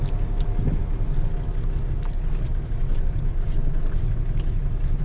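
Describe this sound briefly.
Small boat's engine running steadily: a low rumble with a constant hum over it, and a few faint clicks scattered through.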